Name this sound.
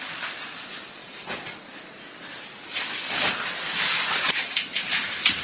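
person moving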